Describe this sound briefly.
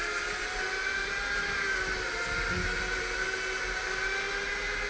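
Go-kart motor heard onboard while lapping: its pitch rises and falls with speed.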